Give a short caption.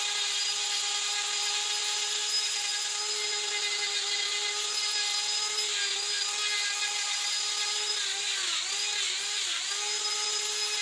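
Handheld electric rotary carving tool running with a steady high whine as its carving burr grinds into wood.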